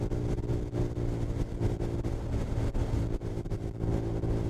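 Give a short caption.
Chinese GY6 150cc scooter's single-cylinder four-stroke engine running steadily at cruising speed, with wind rush on the microphone.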